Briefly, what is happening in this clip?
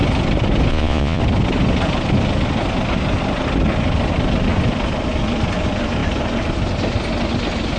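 Belarus 510 tractor's diesel engine running steadily while it pulls a potato digger through the field, together with the rattle of the digger's elevator chain shaking out soil and potatoes.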